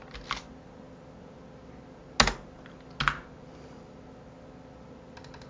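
A few separate keystrokes on a computer keyboard: light taps near the start, two louder key presses about a second apart in the middle, and faint taps near the end.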